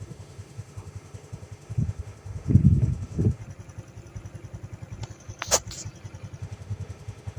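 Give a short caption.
Low, steady rumble of a vehicle in motion, heard from on board.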